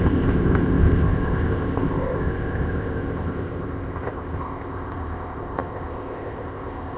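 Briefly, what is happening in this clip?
Motorcycle slowing to a stop: wind noise and engine and road rumble fade steadily as the bike pulls over, leaving the engine idling low.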